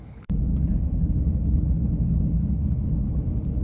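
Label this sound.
vehicle engine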